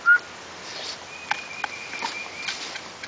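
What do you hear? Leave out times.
A person whistles a quick run of about a dozen short notes, rising slightly in pitch, with scattered light clicks and rustles around it.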